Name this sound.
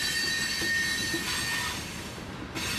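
train wheels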